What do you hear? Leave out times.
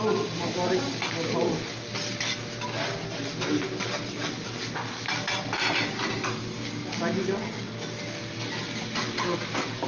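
Food sizzling on a steel hibachi griddle while a chef's metal spatulas scrape and clack against the plate, with several sharp clacks.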